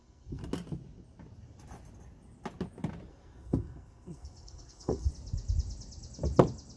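Knocks and clunks of a Titan hydraulic cable crimper being handled and set down on wooden deck boards, a handful of separate hits. A rapid high ticking runs for about two and a half seconds starting about four seconds in.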